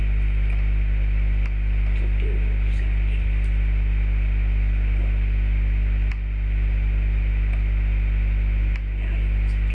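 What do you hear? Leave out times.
Steady electrical mains hum: a low, buzzy drone of several stacked tones with a hiss of static over it. It dips briefly a few times.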